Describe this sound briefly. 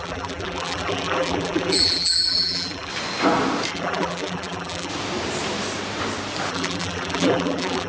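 People rising from wooden church pews and shuffling, with scattered knocks, thuds and footsteps over a steady hiss of room noise in a large hall.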